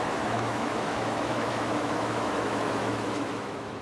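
Walt Disney World monorail train passing overhead on its beam: a steady rushing noise with a low hum, fading somewhat near the end.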